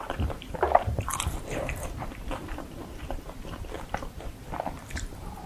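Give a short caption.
Close-miked eating sounds: chewing and biting through jajangmyeon noodles and crispy kkanpunggi (fried chicken in spicy sauce), with many small crunches and wet mouth clicks.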